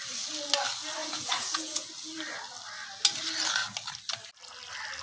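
Metal spatula stirring and scraping rabbit meat in a clay cooking pot, with the curry sizzling as it fries over a wood fire. The sound cuts off suddenly about four and a half seconds in.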